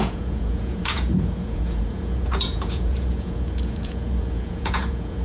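Dried anchovies being cleaned by hand: scattered light dry clicks and crackles as the heads and guts are snapped off, the sharpest about two and a half seconds in.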